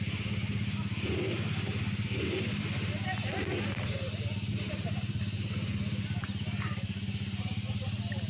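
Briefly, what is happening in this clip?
ATV engine running at a steady low hum some way off.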